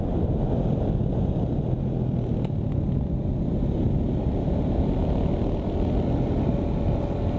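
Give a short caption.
KTM 690 SMC's single-cylinder four-stroke engine running under way, heard from a helmet-mounted camera with heavy wind noise over the microphone.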